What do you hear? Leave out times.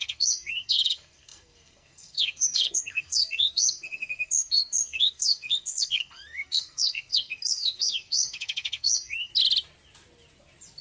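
Black-throated canary singing.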